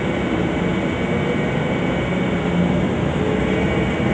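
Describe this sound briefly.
Bombardier airport people-mover tram running along its guideway, heard from inside the front cab.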